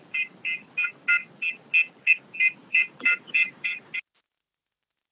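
Temperature-screening software's elevated-temperature alarm beeping through a computer's speakers: about fifteen short, high beeps, roughly three a second. The alarm is set off by a high reading from a hot cup of tea held near the face. The beeping cuts off abruptly a little over four seconds in.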